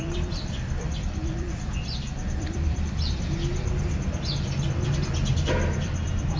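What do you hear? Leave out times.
Small birds chirping in the background.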